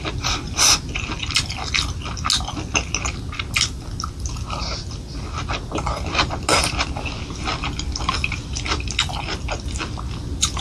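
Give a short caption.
A person chewing and biting food close to the microphone: cooked tomato and soft noodles from a spicy noodle soup. The chewing is made up of wet mouth clicks and smacks, with a few louder ones scattered through.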